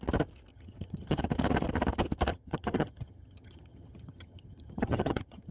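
Serrated knife sawing at the woody base of a pine cone, rapid rasping strokes in bursts: a dense run from about one to three seconds in, then a few more strokes near the end.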